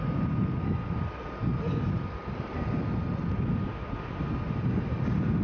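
CFL double-deck passenger train rolling slowly into the station: a low rumble that swells and fades irregularly, with a faint steady whine above it.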